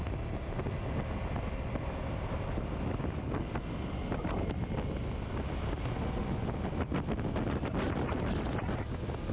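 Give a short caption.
Suzuki M50 motorcycle cruising at highway speed: wind rushing over the microphone, with the bike's V-twin engine running steadily underneath.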